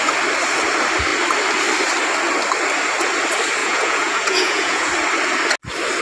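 Steady rush of a river running over a stony bed, with a few faint knocks. The sound drops out for an instant about five and a half seconds in.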